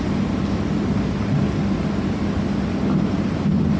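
Steady low rumble of room noise with a constant faint hum, and a brief louder low swell near the end.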